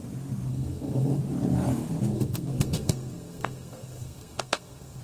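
A low, steady hum that swells for a couple of seconds and then eases off, with a cluster of sharp clicks as hands work vinyl upholstery over a chair seat.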